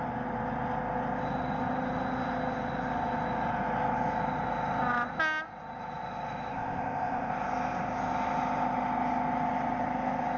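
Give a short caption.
Class 55 Deltic diesel locomotive's twin Napier Deltic two-stroke engines working under load, a steady drone with several held tones, growing louder as the train approaches and runs past.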